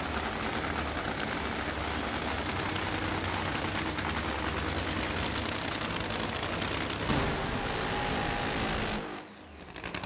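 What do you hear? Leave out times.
Supercharged nitromethane-burning V8 drag racing engine running loud and steady for long stretches, with a fast popping crackle.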